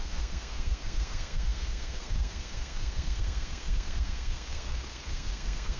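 Wind buffeting the microphone: an irregular low rumble that comes and goes many times a second, over a steady hiss.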